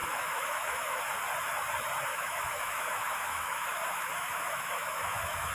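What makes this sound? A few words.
rushing water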